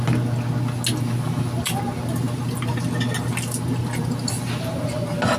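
Close-up eating sounds: mouth and chewing noises, a drink can set down on the tray, and a metal spoon clinking in a glass dish of vinegar dip and against a balut egg, as a few sharp clicks. A steady low hum runs underneath and stops near the end.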